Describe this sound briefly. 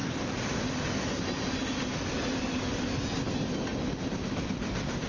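Freight train passing close by.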